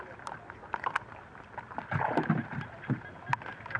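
Water splashing and dripping as a gill net is hauled by hand up out of muddy floodwater over the side of a small boat, with scattered sharp clicks and knocks. The splashing is loudest about two seconds in.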